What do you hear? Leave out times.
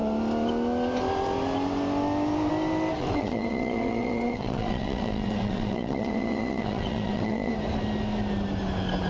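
BMW M3 engine in a TMC comp safari racing car, heard from inside the car under hard driving. It revs up and down several times in quick succession.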